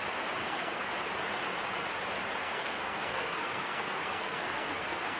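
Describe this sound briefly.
Flowing water rushing steadily, an even hiss with no breaks.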